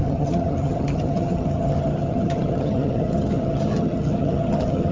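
Steady running noise inside a Tohoku Shinkansen bullet train cabin at speed: a low rumble with a constant hum and a few faint clicks.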